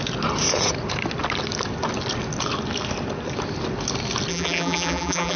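Eating with the hands: fingers mashing and mixing rice with mutton kosha gravy on plates, with many short wet clicks and mouth sounds from eating, and a louder burst about half a second in.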